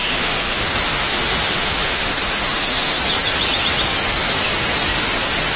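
Steady background hiss from a voice-over microphone with no speech. A faint run of quick, high chirps falls in pitch between about one and a half and three and a half seconds in.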